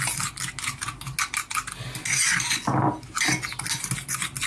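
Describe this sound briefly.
Metal cutlery stirring thick cream with lemon juice in a ceramic bowl: rapid scraping and clinking against the bowl.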